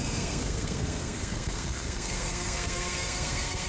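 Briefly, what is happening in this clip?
Two-stroke racing kart engine running hard at high revs.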